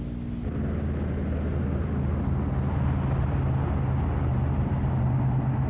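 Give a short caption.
Twin Pratt & Whitney R-2800 eighteen-cylinder radial piston engines of a Curtiss C-46 Commando running in flight, a steady low drone.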